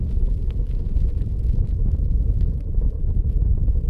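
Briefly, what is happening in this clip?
Wind buffeting the microphone on a moving bicycle: a loud, fluctuating low rumble, with faint ticks above it.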